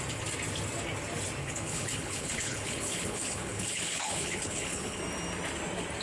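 Tap water running at a kitchen sink, with small clinks of utensils and one louder splash or gush about four seconds in.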